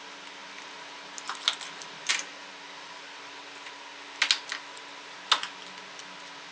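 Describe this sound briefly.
Small irregular clicks and rattles of a universal USB charger cable's plastic connector tips as they are handled, swapped and plugged into mobile phones, over a steady background hum.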